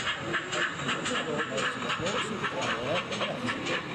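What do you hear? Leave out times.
Model pannier tank steam locomotive running with sound: a rapid, steady chuffing.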